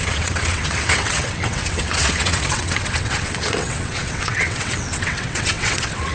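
Crackling and rustling in dry leaf litter as monkeys move about, with a few short, high chirps.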